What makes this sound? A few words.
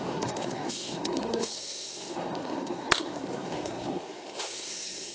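power ratchet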